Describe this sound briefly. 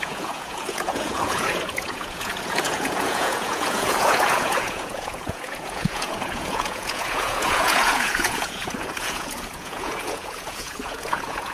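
Sea water splashing and sloshing around a fishing net being hauled up beside a bamboo raft, with no clear tone, swelling louder several times.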